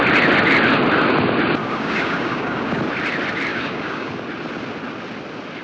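Tornado winds blowing hard through a surveillance camera's microphone, a loud rushing noise with scattered crackles. About one and a half seconds in it cuts to a quieter stretch that fades steadily as the wind dies down.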